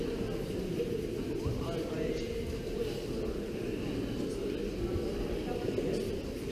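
Indistinct, distant voices in a large hall, too faint to make out words, over a steady low rumble.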